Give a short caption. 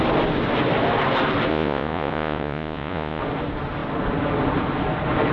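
Military display aircraft flying past: a loud, steady rush of engine noise that dips briefly a few times.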